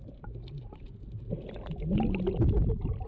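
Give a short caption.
Sound recorded by a camera held underwater: a low rumbling and gurgling of water and bubbles, with a few muffled voice-like sounds from the snorkellers.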